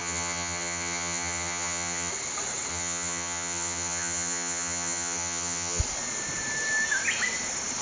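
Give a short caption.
Steady high-pitched insect chorus, with a few brief bird chirps and some faint low thumps.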